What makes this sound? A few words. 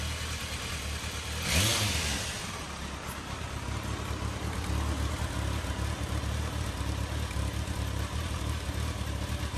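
motorcycle engine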